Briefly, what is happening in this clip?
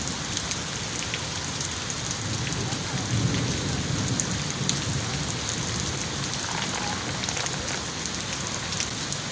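Heavy rain falling steadily on paving and leaves.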